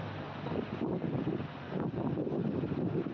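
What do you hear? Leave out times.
Wind buffeting the microphone at the open side window of a moving vehicle, over the vehicle's engine and road noise. The loudness rises and falls unevenly throughout.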